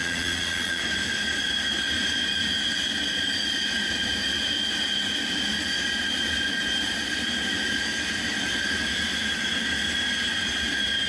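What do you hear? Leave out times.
A rail grinding machine grinding the rails of newly laid track with a steady high whine. Over it comes the rumble of a container freight train's wagons rolling past.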